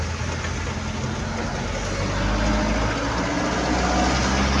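A vehicle's engine running steadily, heard from inside its cab, growing a little louder about halfway through.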